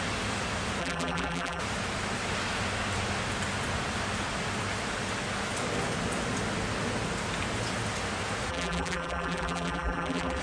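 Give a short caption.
Heavy summer rain falling steadily, a dense even hiss of rain on surfaces, with a few faint sharper drop ticks.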